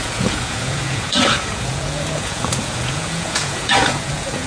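Sharp metal clinks of cookware as the stir-fried chicken wings are scooped out of a steel wok onto a tray: two ringing clinks, about a second in and near four seconds, with a lighter tick between, over a faint steady sizzle.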